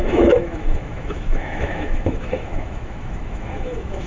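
Cardboard packaging being handled: a brief scrape and rustle about half a second in, then a few light taps and knocks.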